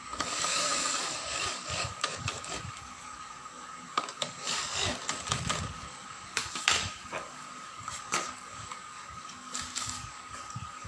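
Electric drill used as a screwdriver, running in short bursts to drive the screws that fix an office chair's armrest to the seat. Clicks and knocks of the parts being handled come between the bursts.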